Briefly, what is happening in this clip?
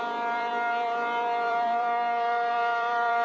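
ACA P-50 rotating outdoor warning siren sounding its steady alert tone, swelling and fading as the horn turns.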